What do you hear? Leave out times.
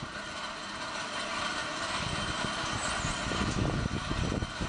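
Team Associated RC10B6.1D electric buggy, driven by a brushless motor, running on a dirt track, with irregular low thumps throughout.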